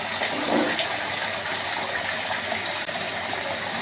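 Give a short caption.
Water from a small homemade rock waterfall splashing steadily over stones into a shallow pool.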